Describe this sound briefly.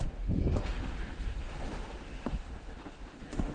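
Mountain bike descending a rocky, rooty trail: the tyres rumble over the ground and knock sharply against rocks and roots, with the bike rattling over the rough sections.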